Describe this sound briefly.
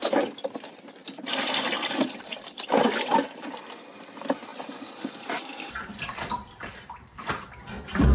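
Kitchen tap running into a stainless steel sink during dishwashing.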